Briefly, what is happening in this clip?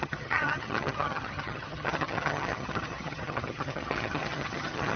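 People talking while riding a motorbike, over a steady rush of wind on the microphone and the bike's running noise.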